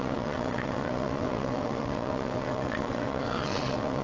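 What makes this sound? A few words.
e-cigarette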